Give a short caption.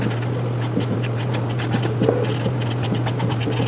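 Felt-tip marker scratching across colouring-book paper in quick, short back-and-forth strokes as a page is coloured in. The sound is faint, with a steady low hum underneath.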